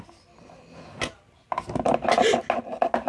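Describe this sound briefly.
Plastic toy figurines handled and tapped on a tabletop.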